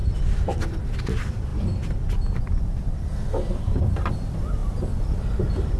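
Low steady rumble with a few light clicks and knocks, the sharpest about a second in: a phone being handled close against a car's open engine bay.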